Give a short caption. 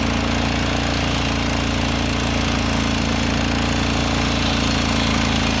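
Lucas Mill swing-blade sawmill running, its engine-driven circular blade sawing through a Douglas fir log to make timbers.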